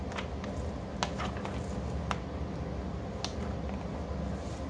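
A paper booklet being handled and a page turned: a few short, sharp clicks and a soft rustle over a steady low room hum.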